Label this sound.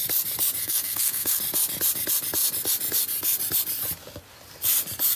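air puffs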